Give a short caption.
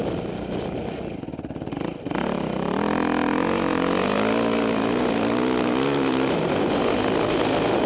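2006 Yamaha YZ450F's single-cylinder four-stroke engine running under way on the trail.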